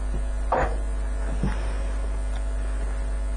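A short knock of handling noise about half a second in, then a fainter one, over a steady low electrical hum.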